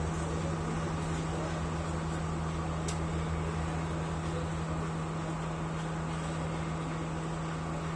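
Diesel engine of an S13 diesel multiple unit droning steadily with a low hum, fading slowly as the train moves away.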